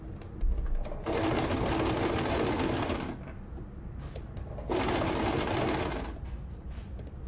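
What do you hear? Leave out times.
Domestic electric sewing machine stitching slowly in short runs.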